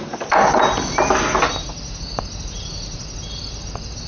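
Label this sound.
footsteps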